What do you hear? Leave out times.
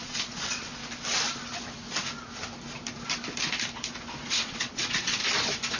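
Two Chihuahuas' paws and claws scrabbling and rustling on a plastic tarp as they play-wrestle.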